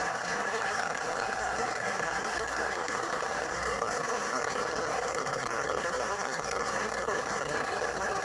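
Rotax 582 two-stroke engine of a Chinook Plus 2 ultralight running steadily in cruise flight. It is a faint, even drone with a few constant tones, no change in pitch or level.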